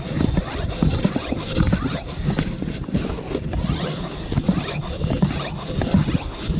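Hand-operated stirrup pump inflating a rubber inner tube, pumped steadily at about two strokes a second; each stroke is a hiss of air with a low thump.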